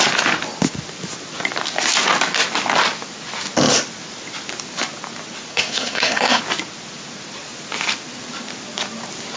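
Clear plastic sheet protectors in a ring binder crinkling and rustling as pages are turned, in several short bursts.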